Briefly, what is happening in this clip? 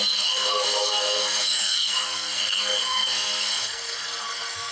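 Electric wall chaser cutting a groove into a masonry wall.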